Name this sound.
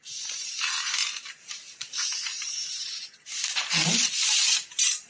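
paper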